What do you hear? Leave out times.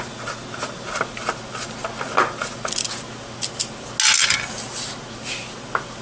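Phillips screwdriver turning small metal screws out of a Radeon HD 4870 graphics card's board and heatsink assembly: scattered sharp metallic clicks and clinks, some single and some in short runs.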